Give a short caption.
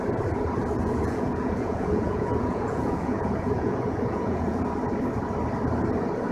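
Steady running noise inside a BART Oakland Airport Connector car, a cable-hauled people mover, as it travels along the elevated guideway. A faint steady hum runs through it.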